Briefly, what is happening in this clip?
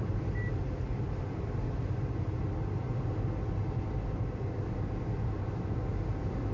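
Steady low rumble of a car driving: engine and road noise holding even, with no revving or braking.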